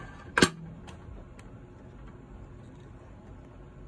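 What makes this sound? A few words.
multi-tool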